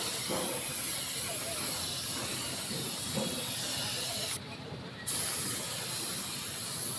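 Compressed-air gravity-feed paint spray gun hissing steadily as it sprays paint. The spray cuts off about four and a half seconds in for under a second, then starts again.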